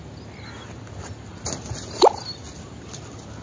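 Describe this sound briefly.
Crows cawing now and then, with short high chirping trills from a small bird, over quiet open-air ambience.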